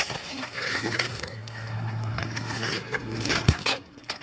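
Bicycle riding over rough asphalt and grit: a crunching, scraping rolling noise with rubbing on the phone's microphone. A sharp knock comes about three and a half seconds in.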